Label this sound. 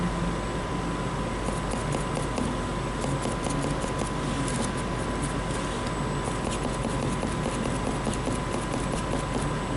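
sponge dauber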